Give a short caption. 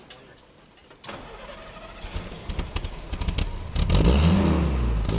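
Vintage Willys jeep's engine working through a washed-out trail hole.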